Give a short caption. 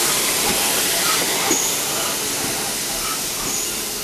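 GWR 5552, a small prairie 2-6-2 tank steam locomotive, running past with a steady hiss of steam.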